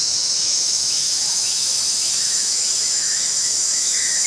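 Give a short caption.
Steady high-pitched insect drone.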